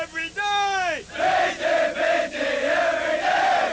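One man's drawn-out shouted call that drops in pitch at its end, then a platoon of Marine recruits shouting back together in unison for about two and a half seconds.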